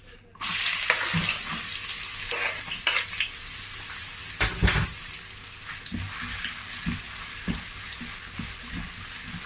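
Chopped onions dropped into hot vegetable oil in a non-stick pan. A sudden loud sizzle starts about half a second in and settles into steady frying, with a few knocks and scrapes from a wooden spatula stirring them.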